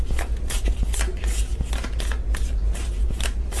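Tarot cards being shuffled by hand: a quick, slightly uneven patter of card clicks, about five a second.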